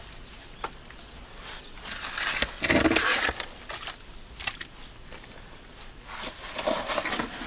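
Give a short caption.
A shovel digging in waterlogged outhouse-pit muck.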